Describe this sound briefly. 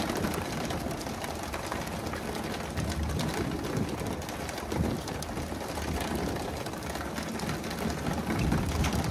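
Fishing boat's engine running under a steady rush of sea water, with splashing as fish are pulled from the water.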